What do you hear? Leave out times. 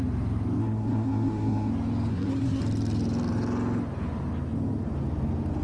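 Vintage modified race car engines running loud and steady, their pitch shifting up and down.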